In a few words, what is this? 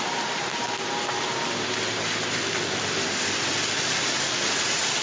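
rain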